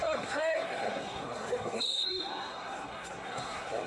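Shouting voices of coaches and spectators in a gym, with one short, steady, high whistle blast about halfway through: the referee's whistle restarting the wrestling bout after an out-of-bounds reset.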